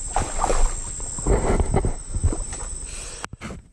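Irregular knocks and rustling with a deep rumble from a camera being handled and moved on a riverbank, with a sharp click near the end.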